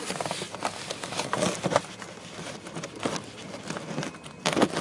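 Shiny foil helium balloon crinkling and scraping against the phone's microphone, a run of irregular crackles and rubs with louder scrapes about two seconds in and near the end.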